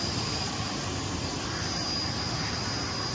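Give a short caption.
Jet turbine noise on an airport ramp: a loud, steady rush with a constant high-pitched whine running through it.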